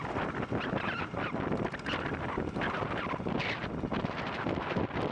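Wind buffeting the microphone aboard a moving wooden boat, a gusty, uneven rush over the noise of the boat.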